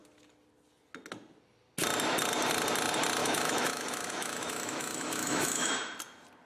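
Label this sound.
air hammer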